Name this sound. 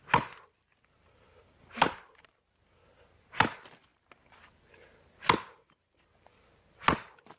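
axe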